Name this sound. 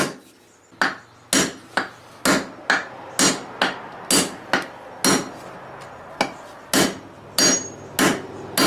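hammer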